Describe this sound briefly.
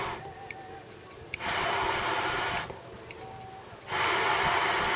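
Person blowing into an Intex air bed's valve by mouth.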